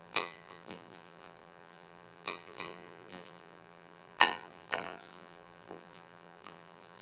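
Teal dinner plates and saucers clinking as they are set down and stacked on a countertop: about eight separate sharp clinks, the loudest about four seconds in.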